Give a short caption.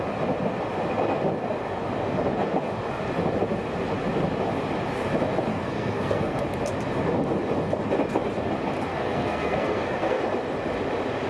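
Local train running at speed, heard from inside the carriage: a steady rumble of wheels on rail, with a few faint clicks over rail joints.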